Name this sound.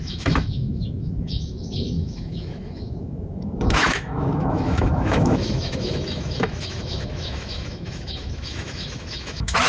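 power drill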